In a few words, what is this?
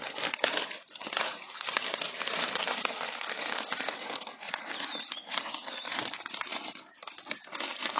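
fish flopping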